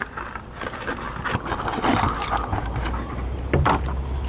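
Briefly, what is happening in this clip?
Plastic blister being peeled and pulled off a Hot Wheels cardboard backing card.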